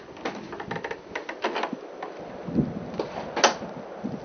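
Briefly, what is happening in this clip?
Clatter and knocks from objects being handled inside an outbuilding, with three sharper, louder clanks.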